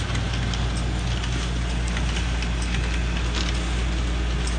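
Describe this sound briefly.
Sound of a model train's diesel locomotives running.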